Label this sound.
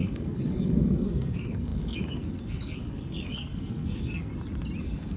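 birds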